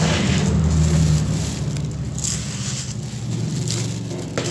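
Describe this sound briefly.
Clay pebbles being raked and spread over potting soil by a hand in a plastic glove: irregular crunching scrapes with some crinkling of the glove.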